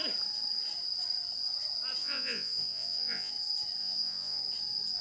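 Night insects trilling steadily at a high pitch, with a few short shouts from players over it.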